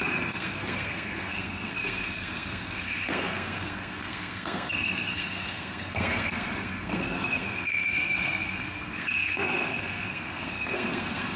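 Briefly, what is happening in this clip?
Steel chain whip swung in a kung fu form.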